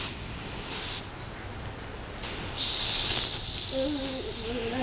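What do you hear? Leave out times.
Water jet from an oscillating lawn sprinkler hissing in repeated bursts as a wire fox terrier lunges and bites at it, with sharp splashing clicks between.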